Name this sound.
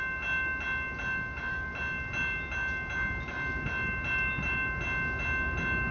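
crossing bell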